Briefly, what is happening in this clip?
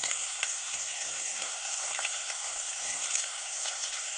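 Hot oil sizzling and crackling in a granite-coated wok as garlic cloves fry.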